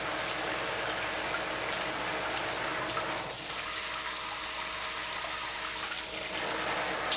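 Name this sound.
shower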